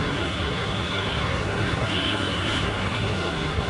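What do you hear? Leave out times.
Steady rumble of road traffic.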